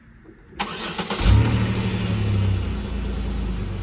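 Chevrolet Monte Carlo's engine starting: a brief crank about a second in, catching with a quick rev flare, then settling into a steady idle.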